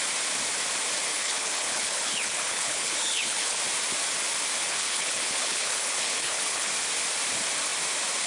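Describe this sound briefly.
Waterfall pouring onto rocks: a steady, loud hiss of falling and splashing water, heaviest in the high range.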